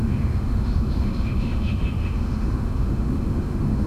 tree crown poems, Piramida - sun eclipse, spring equinox, spoken words
Maribor, Slovenia, 20 March 2015